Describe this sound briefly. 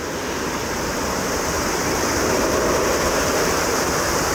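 Boeing 737-800 freighter's CFM56-7B jet engines running as the aircraft taxis on the runway.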